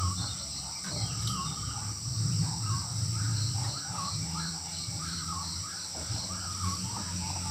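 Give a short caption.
Crickets trilling steadily and small birds chirping, over a low rumble that comes and goes as a stone roller is pushed back and forth on a flat grinding stone (miris gala).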